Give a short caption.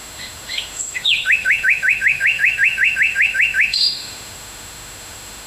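Common nightingale singing two phrases, each opening with a few soft, scattered notes and breaking into a fast run of loud repeated notes.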